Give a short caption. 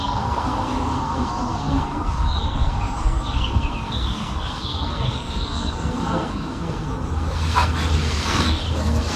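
Birds chirping in short repeated calls, over a steady low outdoor rumble.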